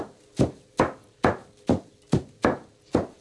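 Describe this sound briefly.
Hand flails beating sheaves of grain on a barn threshing floor.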